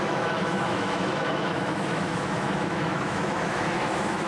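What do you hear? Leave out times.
Jet airliner passing close by with loud, steady engine noise.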